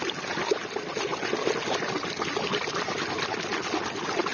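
A hand swishing and scrubbing a plastic toy car in a basin of thick, foamy muddy water: continuous wet sloshing with many small crackles.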